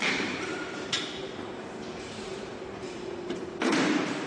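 Sharp knocks and clanks of LED display cabinets being fitted and locked together: one knock just after the start, another about a second in, and a louder, longer clatter near the end, over a faint steady hum.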